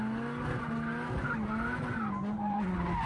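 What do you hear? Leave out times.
Nissan Bluebird's SR20 four-cylinder engine revving hard through a drift, with the tyres squealing and skidding.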